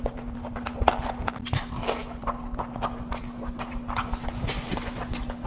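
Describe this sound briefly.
Close-miked eating sounds: wet chewing and lip smacking as meat curry and biryani rice are eaten by hand, heard as a run of irregular sharp mouth clicks over a faint steady hum.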